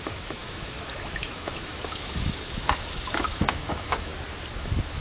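A hooked largemouth bass splashing at the surface beside a plastic kayak, with scattered small splashes and ticks, then several dull knocks on the hull as the fish is drawn alongside and lifted from the water.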